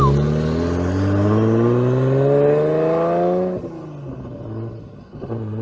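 V6 sports car accelerating hard away from the listener, its engine note rising steadily for about four seconds. The note cuts off at a gear change, then comes back lower and starts to climb again near the end, fainter as the car draws away.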